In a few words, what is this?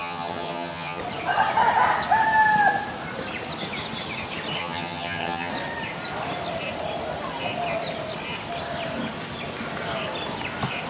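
rooster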